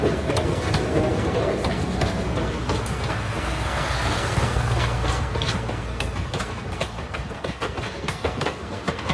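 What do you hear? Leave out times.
Diesel locomotive passing close by.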